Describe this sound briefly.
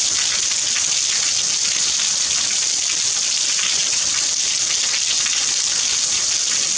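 Steady rain falling: an even, unbroken hiss of many small drops pattering, with no single event standing out.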